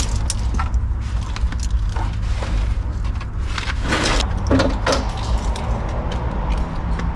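Clicks, knocks and rattles of a removed plastic center console and its dangling wiring harness being handled and set down, over a steady low rumble. The loudest knocks come near the start and about four and a half seconds in.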